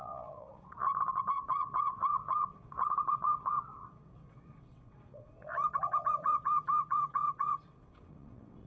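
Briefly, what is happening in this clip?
Zebra doves (perkutut) cooing in bursts of rapid staccato notes. The first few bursts are long trills.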